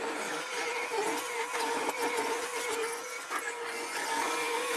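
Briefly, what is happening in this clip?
Case TV450 skid steer working, its engine and hydraulics running with a wavering whine.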